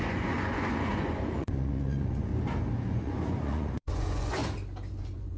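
Passenger train running, heard from inside the carriage: a steady low rumble and rush of wheels on the track, with a train passing close alongside at the start. The sound cuts abruptly twice and turns quieter near the end.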